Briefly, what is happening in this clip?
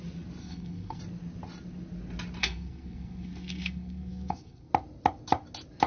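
Broad steel cleaver slicing garlic cloves and shallots on a thick wooden log chopping block.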